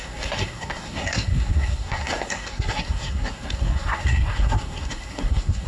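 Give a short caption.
Thoroughbred horse chewing its feed.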